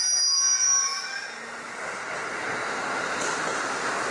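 Container freight wagons running through at speed with a steady high-pitched wheel squeal that fades about one and a half seconds in, followed by the broad, steady rush of an electric commuter train passing close alongside.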